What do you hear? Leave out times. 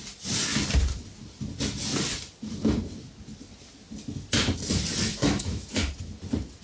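Irregular rustles, bumps and knocks of a cardboard LEGO brick-shaped box being handled on a hard floor.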